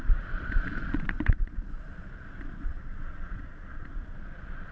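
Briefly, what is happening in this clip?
Wind rushing over an action camera's microphone and snow hissing underfoot during a fast downhill run through powder, broken by several sharp knocks from bumps and the camera mount.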